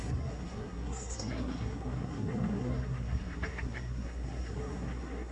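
Ducks quacking in short clusters over a low steady hum, with a bird's quick descending chirp about a second in.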